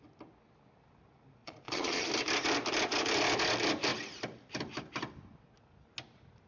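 Cordless power wrench running in one burst of about two and a half seconds, backing out a 13 mm hood hinge bolt, then a few short trigger blips and a light click.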